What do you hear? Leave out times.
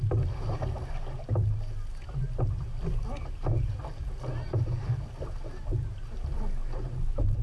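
Water rushing and splashing against an outrigger canoe's hull as the crew paddles, with irregular splashes over a heavy, uneven low rumble of water and wind against the camera.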